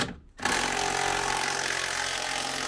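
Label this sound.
impact driver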